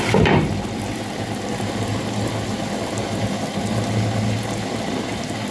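Pot of beetroot soup boiling on an electric stove, a steady bubbling hiss. About half a second in there is a short knock.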